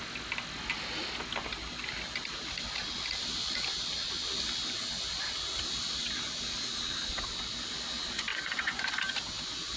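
Small metallic clicks and taps of bolts being threaded by hand into a new accessory-belt tensioner on a Mazda 3 engine, with a quick run of rattling clicks about eight and a half seconds in.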